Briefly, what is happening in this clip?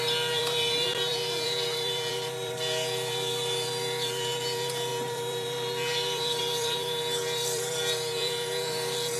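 Wood planing machines, a jointer and a thickness planer, running steadily as boards are fed through and planed.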